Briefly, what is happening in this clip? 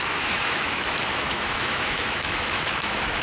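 Steady hiss of rain falling, with faint scattered ticks.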